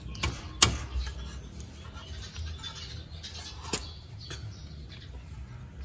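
Sharp metal clicks and knocks as a brake caliper is handled and fitted back over the front disc and brake pads, the loudest about half a second in and another about three and a half seconds in, over a low steady hum.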